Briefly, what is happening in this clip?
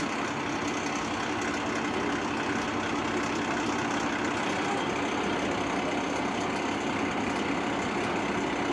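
Fire engines running, including a Magirus aerial ladder truck idling with a steady engine note, under heavy wind noise on the microphone. The sound changes abruptly several times.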